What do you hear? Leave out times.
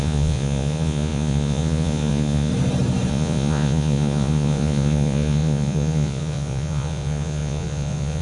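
Double-decker bus's rear-mounted Cummins L9 inline-six diesel engine running steadily under load at road speed, heard from the rear seats as a continuous low drone with road noise and a few brief rattles.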